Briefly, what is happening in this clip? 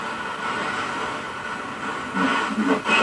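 Steady radio static hiss from a P-SB7 spirit box scanning.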